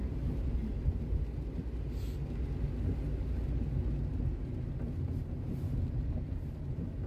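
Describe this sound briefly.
Steady low rumble of a car driving on a wet road, heard from inside the cabin.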